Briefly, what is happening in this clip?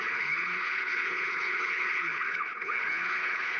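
Stihl MSA 200 C battery-powered chainsaw running with a steady, even whine as its chain carves small cuts into a little log.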